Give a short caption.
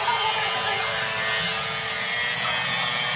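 Electric angle grinder running steadily with an abrasive disc held against a chrome hydraulic cylinder rod, polishing it: a continuous motor whine over an abrasive hiss.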